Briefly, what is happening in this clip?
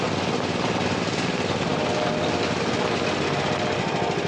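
Small side-by-side utility vehicle's engine running as it drives up and pulls in, a steady pulsing engine note that starts suddenly.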